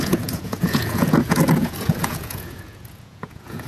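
A hand fumbling with a dirt-caked metal lunch box and its plastic latch: irregular clicks, knocks and gritty scraping, quieter near the end.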